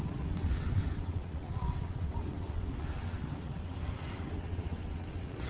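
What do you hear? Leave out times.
Steady, high-pitched pulsing trill of insects over a low rumble.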